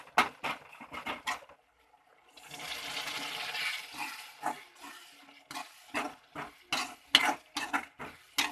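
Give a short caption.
Slotted metal spatula stirring fried onions and chilli powder in a metal kadai, scraping and clinking rapidly against the pan.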